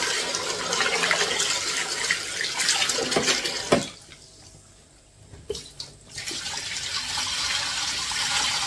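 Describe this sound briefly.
Tap water running hard into a sink, with a few knocks along the way.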